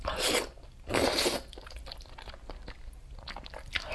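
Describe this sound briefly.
Close-miked eating of saucy noodles.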